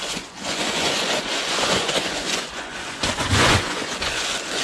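Paper and plastic mail packaging rustling and crinkling as an envelope is torn open and its contents handled, with a louder rustle about three and a half seconds in.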